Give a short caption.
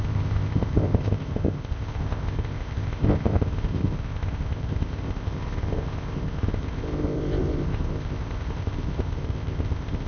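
Motorcycle engine running steadily at low speed while the bike rides along a narrow dirt footpath, heard from the rider's seat, with a few brief knocks from the rough track.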